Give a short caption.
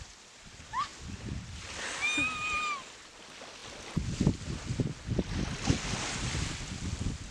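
A person's high-pitched shouts while riding a rope swing.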